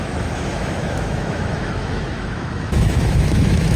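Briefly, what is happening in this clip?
Road traffic noise: a steady rumble of engines and tyres.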